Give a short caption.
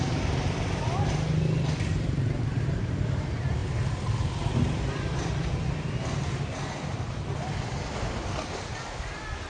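Motorbike engines running through a busy market street, with voices of people talking.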